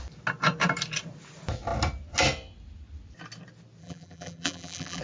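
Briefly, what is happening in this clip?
Clicks and knocks of plastic and metal bicycle frame parts being handled and fitted, including the seat-post clamp's quick-release lever being worked.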